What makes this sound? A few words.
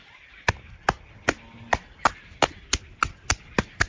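walnut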